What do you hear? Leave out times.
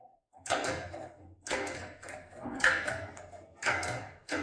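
Topolino decoder pick clicking and tapping against the pins of an ABUS D6 euro cylinder as it is worked in the keyway.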